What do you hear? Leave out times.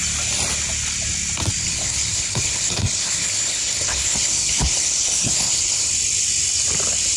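Grass and weeds being pulled up by hand, heard as scattered rustles and snaps of stems.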